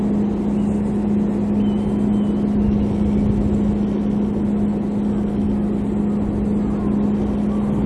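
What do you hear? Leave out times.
A steady engine drone with a constant low hum that does not change in pitch or level, typical of a motor idling at a harbour. A few faint, short chirps sound over it.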